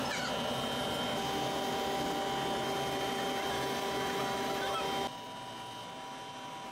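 Steady background hum carrying several steady tones. It drops abruptly in level about four and a half seconds in.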